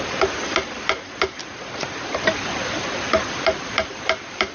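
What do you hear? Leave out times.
A large jungle knife chopping into a green bamboo tube resting on a log.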